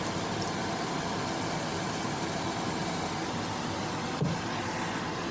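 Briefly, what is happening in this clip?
Stir-fry cooking in a stainless steel frying pan.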